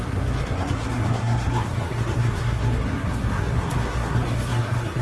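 Black watercolor pencil scratching on watercolor paper as shadows are shaded in, with a few light ticks, over a steady low hum.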